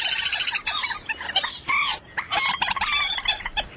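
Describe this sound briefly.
Common moorhen calls looped as a bird-trapping lure: a continuous string of loud, harsh clucking and cackling calls with sharp clicks between them, rising into fuller bouts of calling several times.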